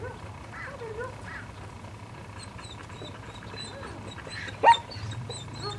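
A dog gives one short, sharp bark about five seconds in, with faint bird chirps in the background.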